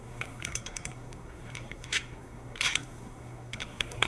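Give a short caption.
Light, irregular metallic clicks and taps from the steel parts of a Ruger Mark II .22 pistol being handled during reassembly.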